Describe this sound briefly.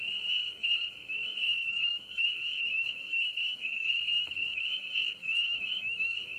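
A chorus of spring peepers: many male frogs giving short, high, rising peeps that overlap into a steady chorus.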